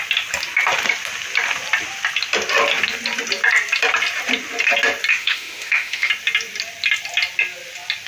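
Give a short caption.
Besan pakoras deep-frying in hot cooking oil, sizzling with dense, irregular crackles and pops, while a wire-mesh skimmer scrapes and lifts them out of the pan.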